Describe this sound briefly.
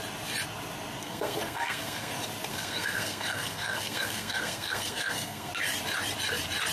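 Metal spoon stirring and scraping a thick glutinous rice flour paste around a small aluminium pot, in quick rhythmic scraping strokes with a metallic ring, pausing briefly now and then.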